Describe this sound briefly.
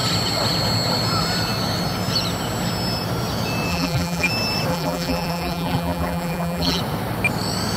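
Electric motor and propeller of a small foam RC plane whining on landing approach, over steady wind and outdoor noise.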